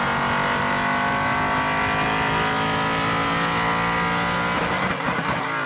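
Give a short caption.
Mercedes-Benz C63 AMG's 6.2-litre V8, with headers and a tune, making a pull on a chassis dyno.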